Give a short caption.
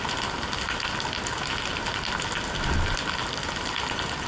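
Continuous faint underwater crackling with many scattered sharp clicks, heard through a camera's waterproof housing resting on the seabed.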